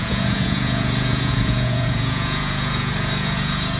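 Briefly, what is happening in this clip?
Engine of a 2013 Exmark S-Series zero-turn riding mower running at a steady, even speed as the mower is driven across the grass.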